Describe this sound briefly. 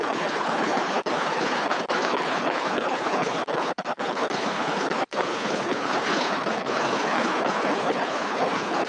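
Pacific surf breaking on rocks far below the cliffs, heard as a steady, even wash of ocean noise with little rise and fall.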